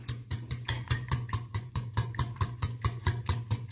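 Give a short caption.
A wire whisk beats eggs in a glass bowl.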